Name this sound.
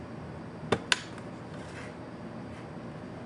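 laptop cover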